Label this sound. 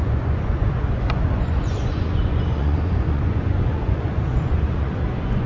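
traffic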